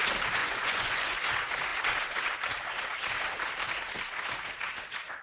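Audience applauding steadily at the end of a talk, the clapping dying away near the end.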